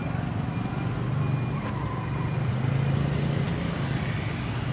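Steady hum of street traffic, engines of passing vehicles running without a break.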